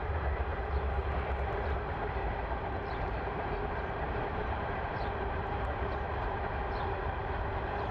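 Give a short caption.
Freight train rolling past, running steadily throughout.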